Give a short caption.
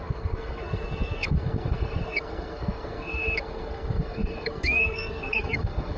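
Peregrine falcon chicks begging as they are fed.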